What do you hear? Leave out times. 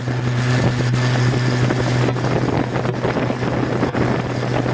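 Small outboard motor running at a steady cruising speed, a constant hum, with wind on the microphone and water rushing past.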